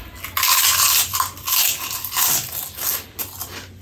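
A crisp fried prawn cracker bitten and chewed, giving a run of loud dry crunches that fade out after about three seconds.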